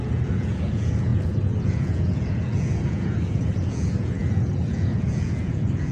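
Outdoor ambience: a steady low rumble of background noise, which cuts off suddenly near the end.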